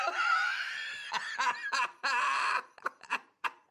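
A man laughing hard, the laugh drawn out at first and then breaking into a run of short bursts near the end.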